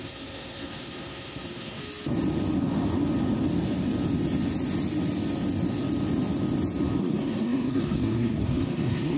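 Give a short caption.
Smelting furnace firing a crucible of copper matte and flux.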